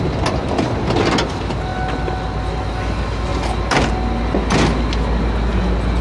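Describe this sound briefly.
Van engine idling with a steady low rumble, with a few sharp clunks from its doors being opened and shut.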